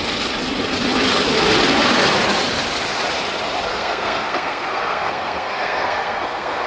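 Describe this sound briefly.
Peppercorn A1 Pacific steam locomotive 60163 Tornado passing at speed.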